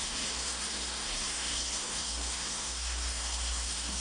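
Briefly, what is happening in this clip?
Garden hose spray nozzle spraying water: a steady hiss that starts suddenly.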